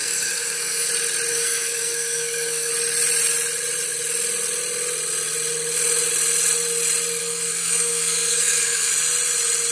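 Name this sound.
wood lathe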